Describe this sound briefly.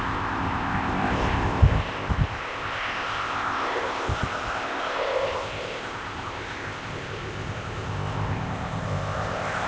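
Car interior driving noise: a low engine hum that shifts in pitch under steady tyre and road hiss.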